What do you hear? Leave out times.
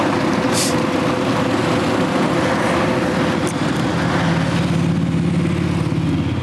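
Loud steady vehicle-engine noise with a constant hum.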